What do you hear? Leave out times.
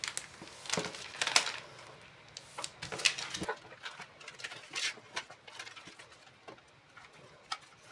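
A clear plastic sheet crinkling and rustling as hands handle and smooth it on a tabletop, with irregular taps and clicks.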